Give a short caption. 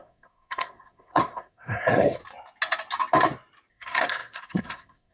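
Insulated wires and plastic wire nuts being handled and shoved around inside a metal light fixture's wiring channel.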